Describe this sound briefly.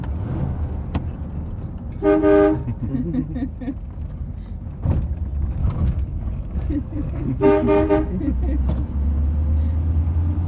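The 1956 Buick Special's 322 cubic-inch Nailhead V8 running on the move, a low rumble heard from inside the cabin.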